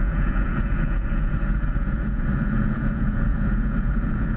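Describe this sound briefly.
Ford Mustang cruising at highway speed, heard from inside the cabin: a steady engine drone under constant road and tyre noise.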